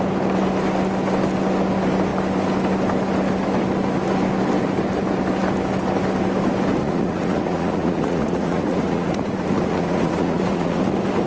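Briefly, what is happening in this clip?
Motorboat underway at a steady speed: the engine holds one constant hum under a steady rush of wind and water, with wind buffeting the microphone.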